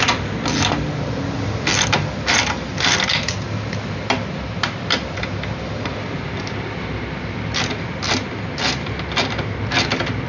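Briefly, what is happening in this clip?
Ratchet wrench clicking in short, irregular runs of sharp metallic clicks as it undoes the nut on a car's rear stabilizer link rubber bushing.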